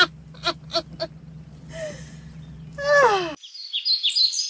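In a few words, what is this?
laughter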